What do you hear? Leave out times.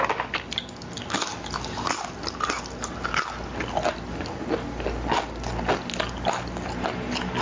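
A person chewing and biting food close to the microphone: a steady run of small crisp clicks and crunches.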